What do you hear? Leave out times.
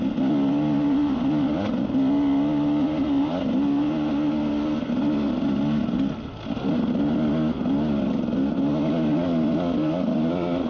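Off-road vehicle engine pulling up a loose, rocky track, its note rising and falling with the throttle.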